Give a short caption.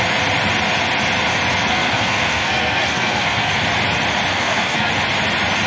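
TLK passenger train in motion: a steady, even running noise of wheels on the rails.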